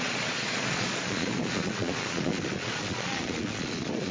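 Airplane engines running steadily: a constant even rushing noise with a thin, steady high tone above it.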